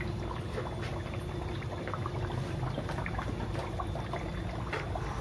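Water bubbling and trickling in aquarium tanks: many small irregular pops and splashes over a steady low hum.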